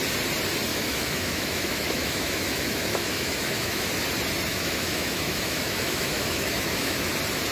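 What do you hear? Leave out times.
A river swollen with monsoon floodwater rushing past, heard as a loud, steady, even rush of water.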